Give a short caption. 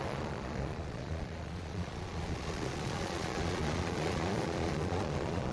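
Sea waves breaking and washing up a beach.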